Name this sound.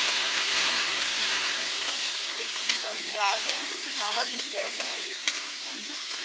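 frying food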